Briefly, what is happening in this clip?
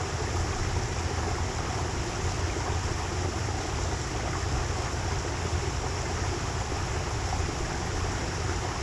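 Steady rushing of running water from a small aviary stream, an even noise with a low rumble underneath that does not change.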